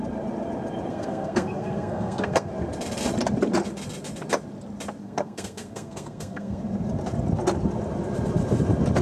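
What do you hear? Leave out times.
Alpine coaster sled's wheels running along its steel tube rail.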